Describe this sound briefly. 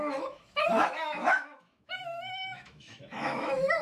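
Small dogs barking, growling and whining excitedly at dogs on a television screen, in a long run of wavering calls broken by short pauses.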